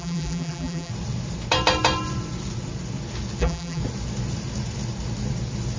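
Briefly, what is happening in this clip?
Food frying in a pan, sizzling steadily, with the scrape of a spatula as it is stirred now and then. A steady low hum runs underneath.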